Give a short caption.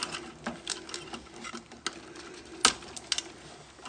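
Scattered light metallic clicks, taps and rattles as an old refrigerator condenser coil is handled and worked loose from its compartment.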